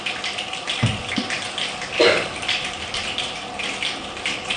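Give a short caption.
A group of children rubbing their palms and snapping their fingers together, making a dense hiss scattered with small clicks that imitates falling rain in body percussion, over a faint steady hum.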